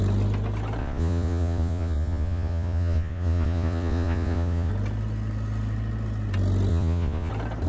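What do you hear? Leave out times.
Diesel engine of a Komatsu D20P crawler bulldozer running under changing load.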